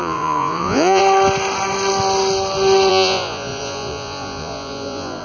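Zagi 98 cm RC flying wing's motor and propeller: a brief throttle blip, then a sharp spool-up to full power about a second in as the wing is hand-launched. It holds a steady pitch, then is throttled back and fades after about three and a half seconds as the wing climbs away.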